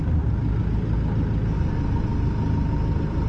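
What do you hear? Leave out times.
Kubota L6060 tractor's diesel engine idling steadily.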